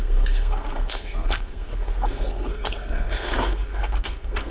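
Close-miked eating of instant noodles: slurping and wet chewing with sharp mouth clicks and smacks, and a longer slurp about three and a half seconds in and another at the end.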